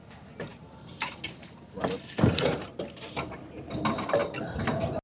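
Irregular mechanical clicks and knocks, a few louder clatters among them, cutting off abruptly near the end.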